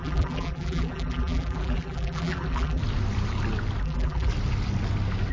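Steady low rumble and wash of a small fishing boat underway at trolling speed: outboard motor running with water moving along the hull and wind on the microphone.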